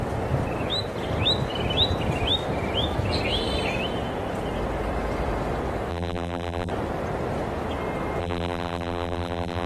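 A songbird gives a run of about seven short chirps, one every half second or so, over the first few seconds, above a steady low rushing background.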